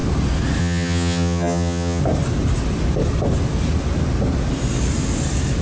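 Dry-erase marker drawing and writing on a whiteboard: a run of short squeaky strokes, then a longer drawn stroke about five seconds in.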